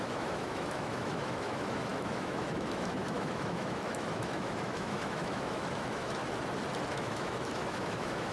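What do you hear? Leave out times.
Steady rain falling.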